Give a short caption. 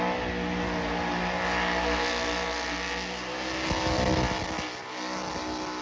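Car engine held at high revs during a burnout, its tires spinning against the pavement with loud, steady engine and tire noise.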